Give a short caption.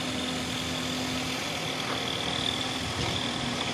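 Diesel engines of backhoe loaders and tractors running steadily, with a high whine that comes and goes and a few sharp knocks.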